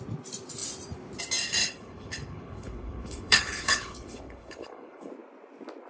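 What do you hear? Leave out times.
Ceramic plates, forks and spoons being set down on a plastic tablecloth, clinking and clattering in about four short bursts.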